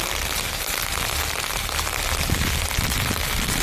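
Heavy rain falling on a waterlogged road: a steady hiss dotted with many sharp drop hits, over a low rumble that swells for about a second past the midpoint.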